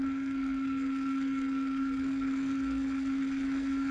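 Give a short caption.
The RC plane's electric motor and propeller run at a steady high whine.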